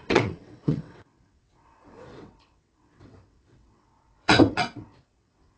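Clinks of a stainless steel lid being set onto a pot of stew. A few seconds later comes a louder short clatter of dishes as rice is scooped from a pot into ceramic bowls.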